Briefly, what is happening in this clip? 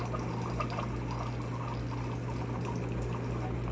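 Keurig single-serve coffee maker brewing.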